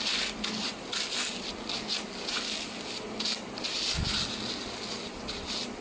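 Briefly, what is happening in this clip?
Paper tissue rustling and crinkling close by as hands fold and crumple it, in short irregular bursts.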